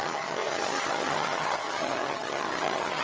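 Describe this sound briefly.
A field of dirt-track race cars running at speed makes a steady, loud engine din.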